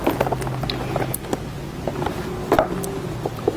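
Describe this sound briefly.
Hands handling a leather handbag and opening its inner compartment.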